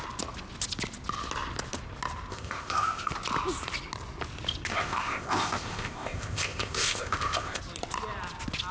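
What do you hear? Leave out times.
Pickleball rally.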